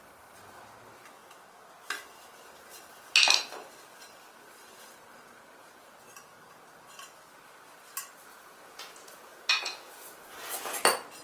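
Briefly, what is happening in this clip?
Scattered metallic clinks and knocks from a scooter wheel rim and hand tools being handled.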